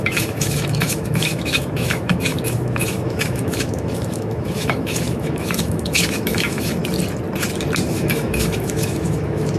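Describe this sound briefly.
Raw chicken wings being mixed by hand in their marinade in a stainless steel bowl: faint, irregular wet squishing with many small clicks of meat against the metal.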